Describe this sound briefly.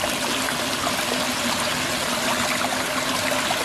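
Water swirling and gurgling steadily down a whirlpool hole, with a few sharp clicks now and then.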